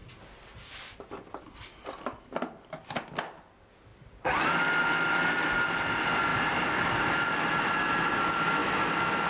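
A few light clicks and knocks, then an electric food processor motor switches on about halfway through and runs steadily at high speed with a constant whine, chopping raw chicken patty mixture to a paste.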